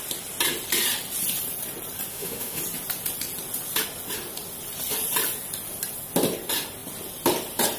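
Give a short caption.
Shrimp, egg and greens sizzling in a hot aluminium wok, with a metal spatula scraping and clacking against the pan as the stir-fry is turned.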